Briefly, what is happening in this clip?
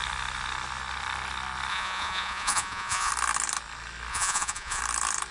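Homemade mini circular saw, a small motor spinning a grinder cutting disc, running with a steady whine.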